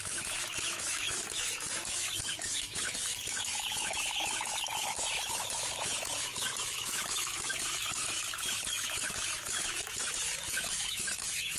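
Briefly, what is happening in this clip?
A thin stream of water from a miniature hand pump's tube splashing and trickling into a shallow plastic basin of water: a steady splashing with many small clicks.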